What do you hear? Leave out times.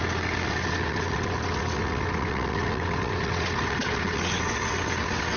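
Engine of the Khizhak, a homemade off-road trial vehicle, idling steadily.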